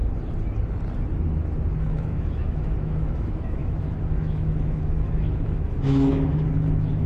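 Steady low hum of vehicle traffic, with one short, loud pitched sound about six seconds in.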